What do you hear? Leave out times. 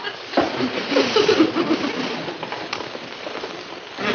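Studio audience laughter.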